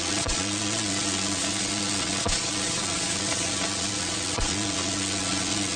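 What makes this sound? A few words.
soundtrack noise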